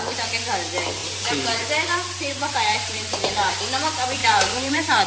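Metal spatula stirring and scraping chicken pieces around a metal karahi, with repeated scraping against the pan over the sizzle of the chicken frying in oil with ginger and garlic.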